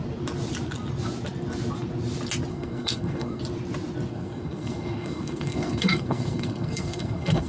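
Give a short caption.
Close-up eating sounds: chewing with wet mouth clicks and lip smacks, scattered sharp clicks over a steady low hum.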